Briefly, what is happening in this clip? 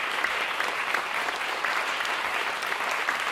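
Audience applauding.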